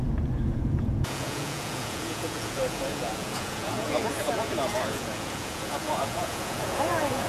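Low rumble inside a car for about the first second, then an abrupt cut to a steady hiss of street and traffic noise, with faint voices from about three seconds in.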